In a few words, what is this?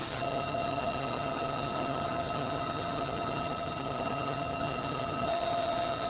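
machine gun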